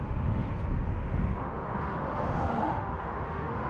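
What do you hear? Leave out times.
Steady roar of motorway traffic passing close by.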